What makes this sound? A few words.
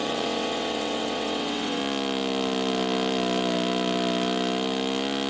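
model airplane engine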